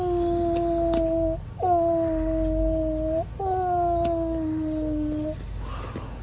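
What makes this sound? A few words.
dog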